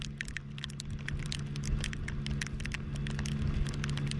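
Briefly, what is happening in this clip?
Outboard motor of a small skiff running under way, with rain and wind spattering the camera and many sharp drop clicks.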